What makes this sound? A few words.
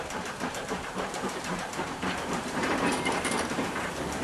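steam locomotive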